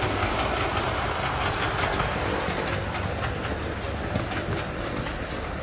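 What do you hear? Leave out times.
OO gauge model train running along the track.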